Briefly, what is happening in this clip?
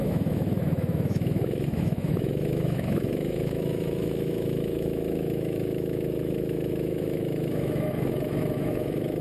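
Go-kart engine heard from onboard at speed, its pitch climbing slowly along the straights and dropping sharply each time the driver lifts off for a corner, four or so times.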